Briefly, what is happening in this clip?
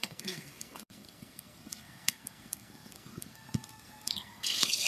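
Food sizzling as it goes into hot oil in a wok.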